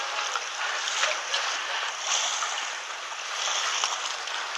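Seawater washing over shore rocks: a steady rushing, swelling and easing a little, with faint splashes.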